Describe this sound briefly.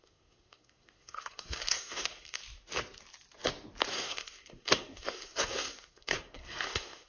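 Hands kneading and stretching a thick, glittery slime, giving sticky clicks, crackles and pops as air pockets in it squeeze and burst.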